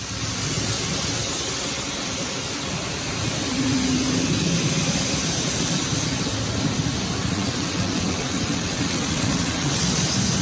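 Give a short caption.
N gauge model trains running on the track.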